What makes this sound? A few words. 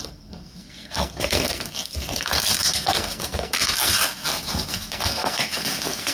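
plastic wrap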